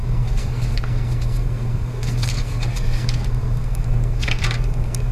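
A steady low hum throughout, with a few faint plastic clicks and rustles as the laptop's removed screen bezel is lifted away and handled, the clearest a little before the end.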